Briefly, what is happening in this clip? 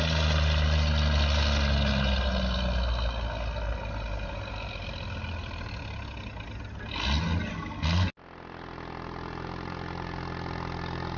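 Antique farm tractor engine working hard, pulling a weight sled.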